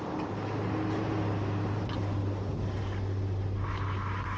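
Nissan Patrol GR Y61 4x4 on the move: a steady engine drone with road noise, and a brief rushing hiss near the end.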